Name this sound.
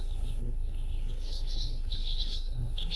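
birds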